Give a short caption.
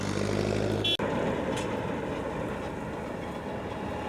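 Road traffic going past close by: a bus, motorbikes and cars driving by with engine and tyre noise.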